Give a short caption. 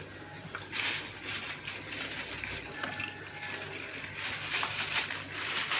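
Urad dal vadai deep-frying in hot oil in a kadai.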